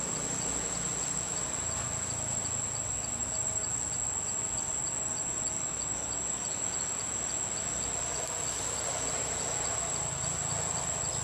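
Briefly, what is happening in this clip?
Forest insects keep up a steady high-pitched drone.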